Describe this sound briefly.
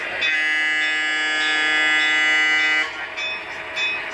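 Onboard sound system of an HO scale MTH Milwaukee Road Little Joe electric locomotive running.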